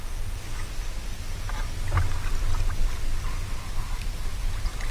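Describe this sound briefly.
River water lapping and trickling over a steady low rumble, with a few faint small splashes and ticks.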